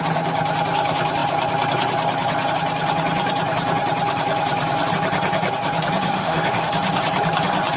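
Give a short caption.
Usha Janome Memory Craft 450E computerized embroidery machine stitching a design at its set speed of 400 stitches a minute. It gives a steady mechanical hum with a constant tone, broken by a few sharp clicks.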